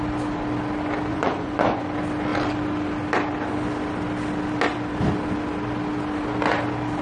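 Handling of a motor controller's cables and small plastic plug connectors on a wooden desk: about six separate sharp clicks and knocks, over a steady low hum.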